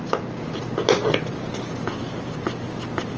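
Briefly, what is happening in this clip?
A card scraping and tapping as it spreads thermal paste thinly across a CPU's lid: faint, irregular clicks and short scrapes with quiet gaps between strokes.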